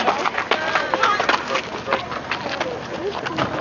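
Background chatter of overlapping voices, not loud, with scattered short clicks and knocks, more of them in the first two seconds.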